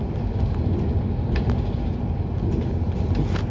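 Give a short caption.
Inside an ADL Enviro 400 Hybrid double-decker bus on the move, heard from the upper deck.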